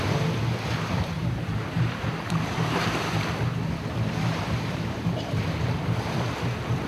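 Outboard motor of an inflatable rubber boat running steadily, a low hum, with wind noise on the microphone.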